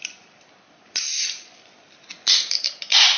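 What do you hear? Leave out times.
Slim aluminium can of carbonated Pepsi being opened by its pull tab.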